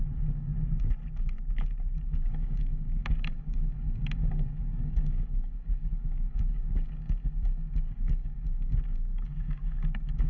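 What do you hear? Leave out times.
Steady low rumble of wind buffeting the microphone and wheels rolling on a paved path while moving, with a few sharp knocks from bumps.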